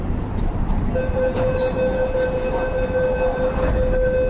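MTR Tung Chung Line K-train moving along the platform, with a steady electric whine from its traction motors that starts about a second in, over the rumble of the train.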